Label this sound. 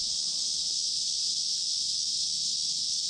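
insects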